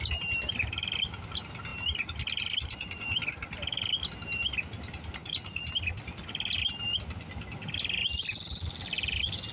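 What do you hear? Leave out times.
Coucal nestlings begging.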